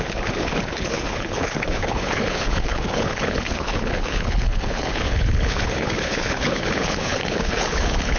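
Wind buffeting the camcorder's microphone: a loud, steady, gusting rumble with hiss on top.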